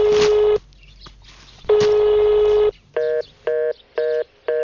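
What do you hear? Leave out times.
Phone ringback tone.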